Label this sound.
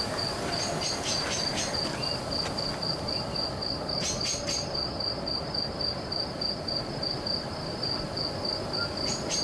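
cricket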